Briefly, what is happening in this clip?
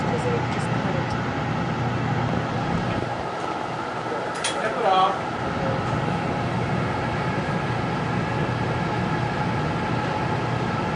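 Steady drone of a gas-fired glassblowing glory-hole furnace and its burner blower.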